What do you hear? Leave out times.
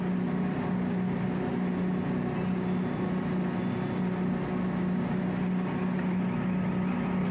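Sawdust grinding plant running: the wood-powder grinding mill and its air-conveying blower give a loud, steady machine drone with a rushing hiss of air and material over it.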